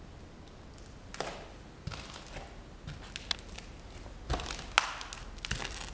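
Irregular crunches, taps and clicks on a gritty, debris-covered floor, starting about a second in, with the sharpest crack a little past halfway.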